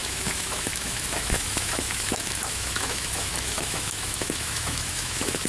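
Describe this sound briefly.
Steady rain falling, a continuous hiss with many separate drops ticking close by.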